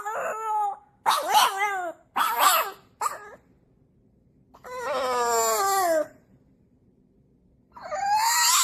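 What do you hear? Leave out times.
French bulldog puppy howling and whining in a string of short pitched yowls.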